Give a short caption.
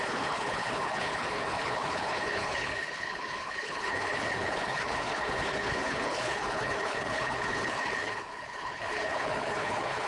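Milling machine running.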